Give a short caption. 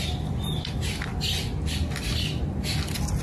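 Sulcata tortoise biting and chewing raw green bell pepper and broccoli: an uneven run of crisp crunches.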